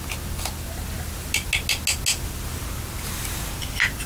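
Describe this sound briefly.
A small metal spatula scraping and chipping pressed eyeshadow out of plastic compacts: short, sharp scratches and clicks, in quick runs of four or five strokes at a time with single clicks between.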